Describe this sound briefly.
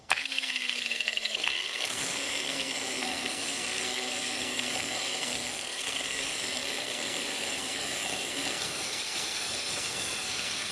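Angle grinder cutting into the steel of a mower deck shroud to remove old welds, running steadily with a harsh grinding noise.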